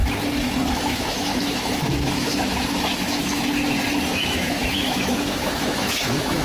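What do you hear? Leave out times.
Water trickling steadily.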